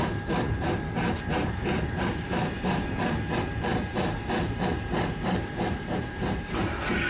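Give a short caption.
Coal-fired steam locomotive working under way, its exhaust chuffing in a steady, rapid beat, heard from inside the cab.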